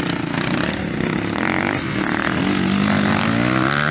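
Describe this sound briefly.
Motocross dirt bike engines revving hard as the bikes accelerate past.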